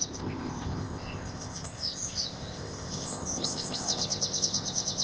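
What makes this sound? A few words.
songbird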